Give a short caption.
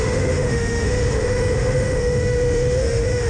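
Stingy V2 FPV quadcopter's brushless motors and propellers whining in flight, the pitch swinging up and down with throttle punches.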